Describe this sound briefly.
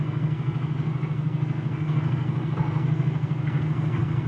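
Small engine of a portable concrete mixer running steadily at an even speed.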